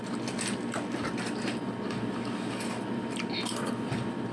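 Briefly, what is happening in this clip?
Close-up eating sounds: biting into and chewing apple slices.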